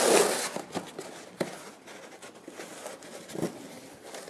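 Cardboard box being handled: a loud scraping rustle of cardboard in the first second, then a few light knocks and quieter rustling as the box is tipped and lifted.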